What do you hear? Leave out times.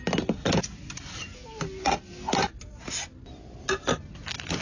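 Irregular sharp taps, clicks and knocks as merchandise is handled on store shelves: fingernails on a drink bottle, a bowl lifted off a stack, a packet on a peg hook. A low store hum runs underneath.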